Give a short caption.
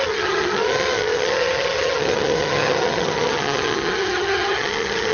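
FPV drone's electric motors and propellers whining. The pitch rises and falls in quick swoops as the throttle changes, over a steady airy hiss.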